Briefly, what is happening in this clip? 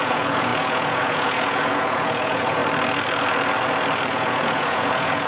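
Helicopter hovering, its rotor and engine making a steady drone that does not let up.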